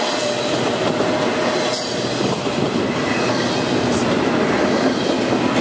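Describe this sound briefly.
Norfolk Southern double-stack intermodal freight train rolling past at close range: a steady, loud rumble of steel wheels on rail. A thin steady squeal of wheels runs over it, with scattered clacks.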